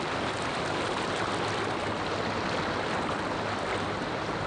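Shallow, rocky river rushing over stones: a steady, even sound of fast-flowing water.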